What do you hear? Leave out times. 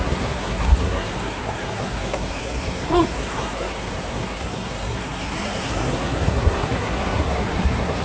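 Steady rushing and splashing of sea water around someone wading into the cold water.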